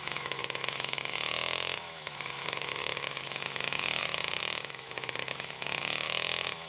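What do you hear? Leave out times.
49cc backpack brush cutter engine running at high speed.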